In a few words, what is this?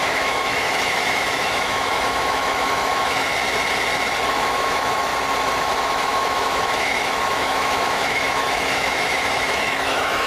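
hair dryer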